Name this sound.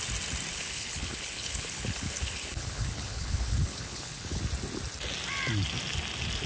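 frying fish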